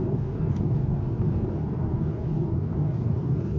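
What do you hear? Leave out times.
Steady, low rumbling cabin noise of a Boeing 787-9 airliner in cruise: the constant rush of airflow and engine noise heard from an economy seat.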